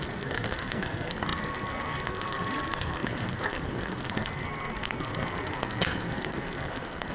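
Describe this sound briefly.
Wood fire crackling under monitor lizard meat grilling on a wire rack.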